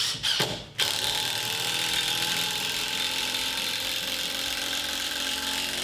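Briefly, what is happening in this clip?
Makita 18V brushless cordless impact driver driving a 4.5-inch screw into a wooden block.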